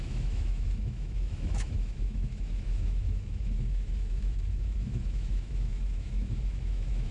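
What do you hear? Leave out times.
Steady low rumble of a car driving, road and engine noise heard from inside.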